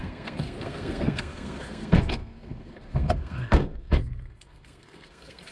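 Someone getting into a car and shutting the door: a series of knocks and thumps, the loudest about one and a half and three and a half seconds in. After them the noisy background drops away to the quiet of the closed cabin.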